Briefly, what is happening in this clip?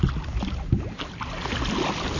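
A hooked striped bass splashing at the surface while it is played on the rod, with irregular knocks and handling noise from the boat and some wind on the microphone.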